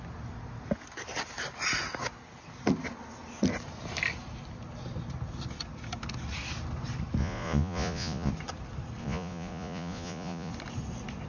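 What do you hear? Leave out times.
Hands working the plastic electrical connectors on the rear ignition coils in a tight engine bay: scattered plastic clicks, scrapes and rustling.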